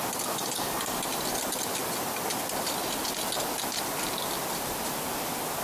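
Steady outdoor background hum with a run of quick, irregular high-pitched ticks that stop about three and a half seconds in.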